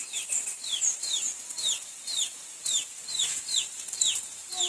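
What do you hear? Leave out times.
Chicks peeping.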